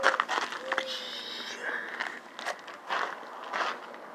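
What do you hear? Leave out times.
Footsteps crunching on gravel, with scattered clicks and rustles of a handheld camera being moved.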